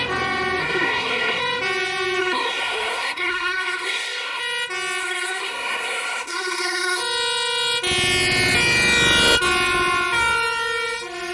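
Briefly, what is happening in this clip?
Fire engine's two-tone siren alternating steadily between a high and a low note, growing louder as the truck approaches.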